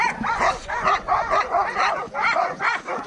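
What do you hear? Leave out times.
A team of harnessed sled dogs yelping and barking, eager to pull.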